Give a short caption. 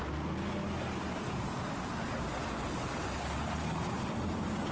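Heavy lorry diesel engines with tyre and road noise: a loaded DAF flatbed crane lorry pulls away, its engine note shifting up and down.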